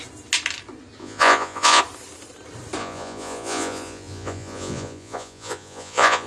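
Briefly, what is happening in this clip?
Hand-tool and parts handling during electrical repair work.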